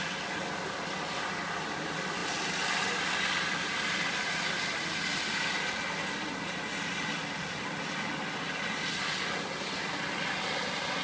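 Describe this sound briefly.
Fire apparatus diesel engines running steadily at the scene of a working fire, making a continuous mechanical drone of several steady tones.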